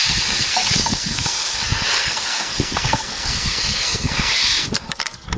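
Water spraying from a hose nozzle in a steady hiss, rinsing out the body cavity of a gutted chicken. It cuts off about four and a half seconds in, followed by a few sharp clicks.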